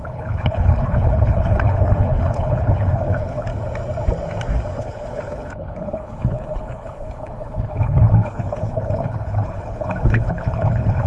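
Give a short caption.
Underwater sound through a dive camera: a steady muffled drone.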